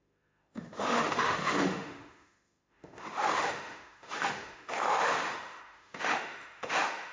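Steel plastering trowel spreading latex-modified cement mortar onto a wall in about six rough scraping strokes, starting a little over half a second in.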